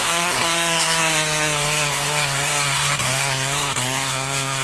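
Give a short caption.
Modified garden-tractor pulling engine running at high revs under load while dragging a weight-transfer sled.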